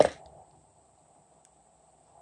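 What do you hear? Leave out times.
Hands squishing and stretching glossy slime and squeezing glitter slime out of plastic bottles: irregular sticky clicks and pops.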